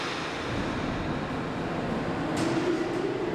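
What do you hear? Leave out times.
An R46 subway train approaching along the track into an underground station, its wheels and motors making a steady rumble on the rails.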